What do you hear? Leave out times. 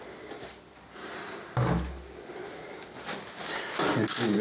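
Workshop handling noises.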